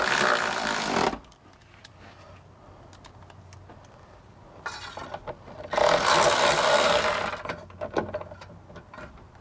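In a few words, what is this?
power ratchet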